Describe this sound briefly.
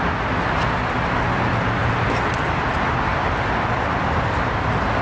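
Steady road traffic noise with a low hum.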